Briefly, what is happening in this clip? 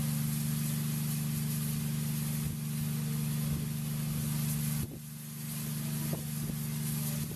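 Peppercorn A1 Pacific steam locomotive 60163 Tornado standing at the platform with steam hissing steadily over a low hum.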